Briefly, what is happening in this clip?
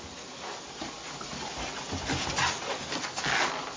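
Boxer dog at play, panting, with scuffling and thuds of its paws on carpet.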